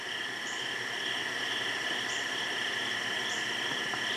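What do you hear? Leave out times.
Chorus of crickets and other night insects.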